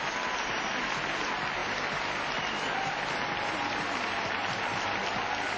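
Large arena crowd applauding steadily.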